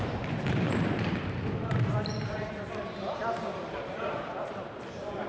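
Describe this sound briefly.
Futsal being played in an echoing sports hall: players' shouts and calls mixed with repeated thuds of the ball being kicked and bouncing on the wooden floor.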